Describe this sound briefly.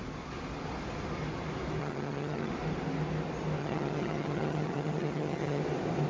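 R62A subway train pulling out of the station and gathering speed.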